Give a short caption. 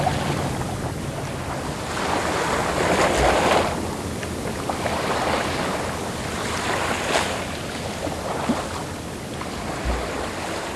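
Small waves washing and lapping at the water's edge, rising and falling in a few swells, with wind gusting across the microphone and giving a few brief low thumps.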